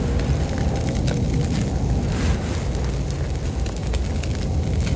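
Iberico pork rib fingers sizzling on a wire grill over glowing charcoal, with scattered small crackles and pops from the fat and coals.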